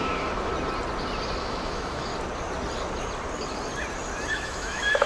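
Nature ambience with a soft, steady background hiss and occasional faint bird chirps. Near the end a rapid, evenly pulsing trill starts up.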